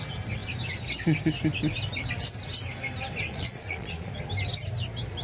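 A small bird chirping repeatedly: short, high, sharp notes that come every half second to a second.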